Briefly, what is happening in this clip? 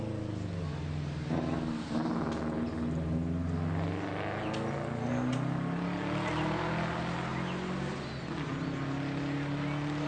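Rally car engine revving hard. Its pitch repeatedly climbs and drops as it shifts gears and brakes for corners.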